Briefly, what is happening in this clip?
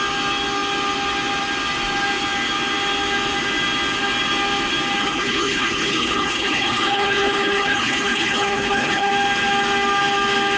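Class 186 Bombardier Traxx electric locomotive moving slowly past with a tank-container freight train. It gives a steady hum of several fixed tones over a low rumble of wheels on rail, growing gradually louder.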